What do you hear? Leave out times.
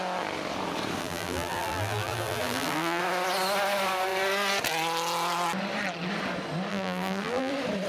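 Ford Fiesta rally cars' turbocharged four-cylinder engines revving hard as they pass one after another, the pitch climbing and dropping sharply through gear changes and lifts, with splashing as a car drives through the water.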